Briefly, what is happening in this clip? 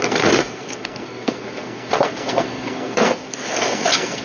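Cardboard toy boxes with plastic display windows being shifted and set down: a string of short knocks and rustles.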